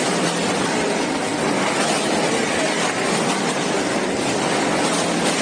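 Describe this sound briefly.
Automatic vertical packing machine for frozen chicken legs running, with a steady mechanical din at a constant level.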